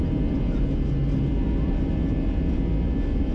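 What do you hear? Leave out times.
Airbus A320-200 jet engines at takeoff thrust heard from inside the cabin during the takeoff roll: a loud, steady roar with steady whining tones above it.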